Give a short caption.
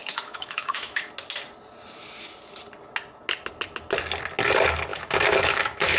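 Dishes and cutlery clattering and clinking in several bursts.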